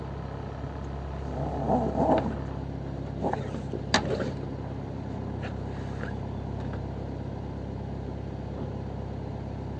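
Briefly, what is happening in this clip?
Steel motorboat's engine idling steadily. A few short knocks and clatters on the boat.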